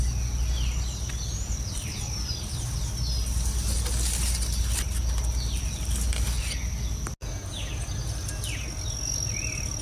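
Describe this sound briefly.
Garden ambience: an insect trills steadily at a high pitch, while a bird gives short falling chirps over and over through the first two-thirds. A low rumble runs underneath.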